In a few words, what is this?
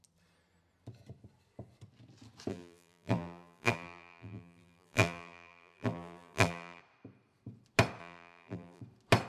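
hammering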